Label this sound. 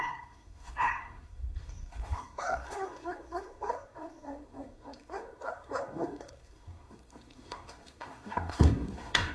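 puppy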